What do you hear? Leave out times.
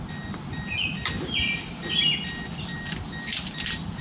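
Tie-down straps and their buckles clicking and rattling as they are pulled tight over a kayak on a car's roof.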